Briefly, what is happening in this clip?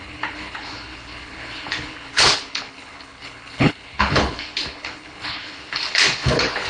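A few sharp knocks and clicks.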